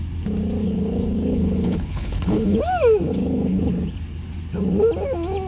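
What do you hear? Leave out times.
An animal growling in three low, rough stretches.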